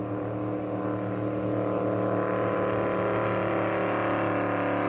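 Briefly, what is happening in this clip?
Racing jet boats running at high speed on the river, a loud steady engine drone whose pitch falls slowly over the first two-thirds.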